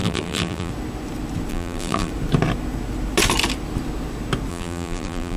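Scattered light clicks and taps of pliers and small metal hex standoff screws being worked loose and handled at a motherboard's connector. The sharpest click comes about three seconds in.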